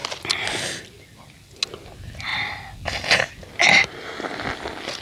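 A person eating a peeled lemon dipped in red chilli paste: a few short bites and breathy mouth sounds, the loudest a sudden one about four seconds in.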